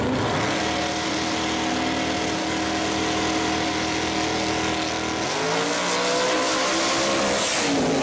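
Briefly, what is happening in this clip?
Two drag cars' engines, including a pro street Chevy Bel Air's, held at steady revs on the starting line.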